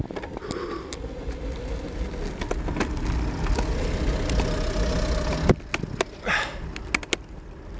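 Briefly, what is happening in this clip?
Road bike rolling on tarmac.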